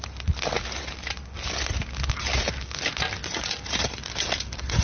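Irregular crinkling and crackling from an aluminium-foil parcel of salmon cooking on hot charcoal, a dense run of small sharp crackles.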